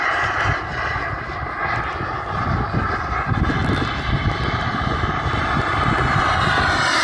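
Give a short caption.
Model jet flying overhead: a steady high whine made of several stacked tones.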